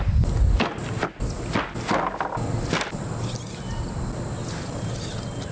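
Wooden shipping pallets knocking and clattering as they are dropped and dragged on the ground: about seven sharp knocks in the first three seconds, then a steady faint outdoor hiss.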